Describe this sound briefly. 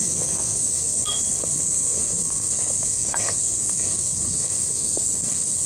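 Summer insects droning in one steady high-pitched band through the whole stretch.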